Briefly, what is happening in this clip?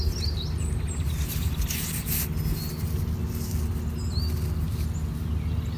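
Outdoor ambience: a steady low hum with a few short, high bird chirps scattered through it.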